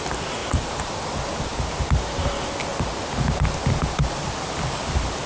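Scattered light clicks and knocks with faint rustling from hands handling small gear and a bundle of dry grass tinder. The sharpest clicks come about two, three and a half and four seconds in.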